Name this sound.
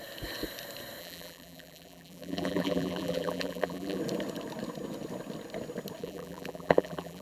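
scuba regulator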